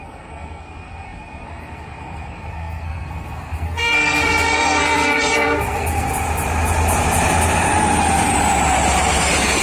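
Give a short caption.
Indian Railways express train approaching and passing at speed.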